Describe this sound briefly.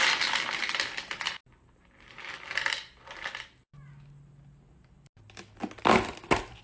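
Candies poured from crinkly plastic bags and by hand into the sections of a white serving platter: repeated bursts of small hard pieces clattering onto the dish, with bag crinkling, separated by short pauses.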